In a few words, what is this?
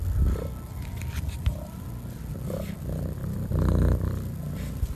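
cat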